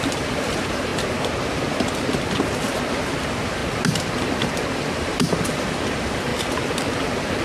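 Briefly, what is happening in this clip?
A stick digging and scraping into dry soil and leaf litter at the foot of a tree, with a few sharp knocks, over a steady outdoor hiss.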